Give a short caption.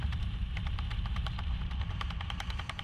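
Wind buffeting the microphone of a helmet camera under an open parachute canopy: a steady low rumble of air, with irregular sharp ticks and flutters scattered through it.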